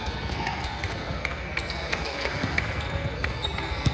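Basketball game play: a ball bouncing on the court in a run of sharp knocks, with short high squeaks over a steady murmur of the gym.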